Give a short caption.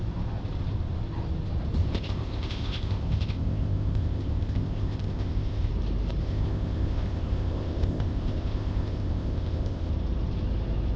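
Daewoo BS106 diesel city bus heard from inside the cabin while under way: a steady low engine drone and road rumble, with a few short clicks and rattles.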